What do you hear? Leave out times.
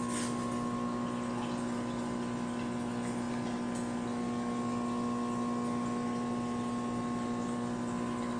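Aquarium pump humming steadily with bubbling, churning water from the tank's filter return and air bubbles.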